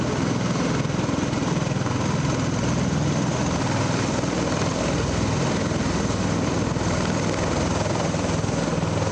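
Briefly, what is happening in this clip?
MV-22 Osprey tiltrotors running, their proprotors making a loud, steady, pulsing rotor beat as they hover and land.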